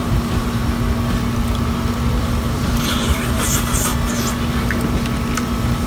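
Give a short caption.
Steady background noise from a neighbouring house: a constant hum over a low rumble.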